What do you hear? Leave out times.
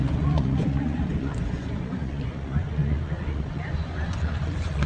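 Jeep Renegade Trailhawk's engine running at low speed as it crawls over loose rock rubble, a steady low rumble, with wind on the microphone and voices in the background.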